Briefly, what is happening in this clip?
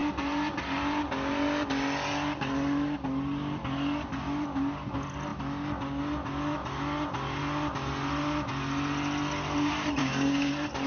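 V6 Nissan Pintara engine held at high, mostly steady revs during a burnout, its pitch dipping briefly now and then, over the hiss of the spinning, smoking rear tyres.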